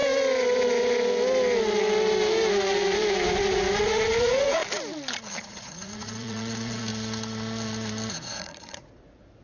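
Brushless motors (2204 2300kv) of a ZMR250 FPV quadcopter whining loudly, the pitch wavering with throttle. About five seconds in the sound breaks off abruptly as the quad crashes. The motors then run at a steady lower hum for about two seconds, wind down and stop, leaving a faint hiss.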